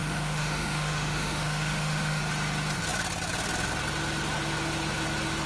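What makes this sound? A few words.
lawn mower engine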